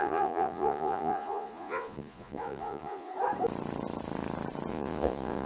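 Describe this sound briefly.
Puppies giving a few short yips.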